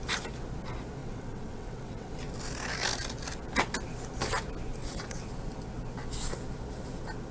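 Scissors cutting through cardstock: a series of short, crisp snips spaced irregularly, several close together in the middle, with light handling of the card in between.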